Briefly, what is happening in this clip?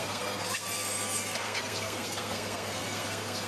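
Sawmill machinery running steadily: a constant low motor hum under dense, even mechanical noise.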